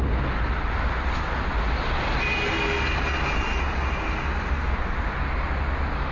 Zhongshan South Road, Shanghai - Beat
At the roadside, Traffic Sound, Beat the removal of wooden furniture, Binaural recording, Zoom H6+ Soundman OKM II
Shanghai, China, 29 November 2013